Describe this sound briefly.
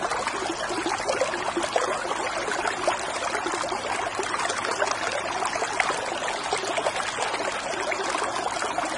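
Water from a bamboo fountain spout pouring and trickling steadily into a basin.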